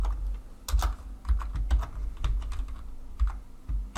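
Typing on a computer keyboard: an irregular string of separate keystrokes, some louder than others.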